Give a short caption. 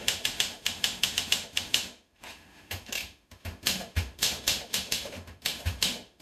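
Olympia SM2 manual portable typewriter being typed on.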